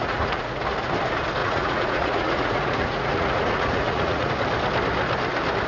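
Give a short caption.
Jenz HEM 593 Cobra truck-mounted wood chipper chipping branches and conifer brushwood, its engine running under load. The cutting makes a steady, dense rattle of rapid cracks with no let-up.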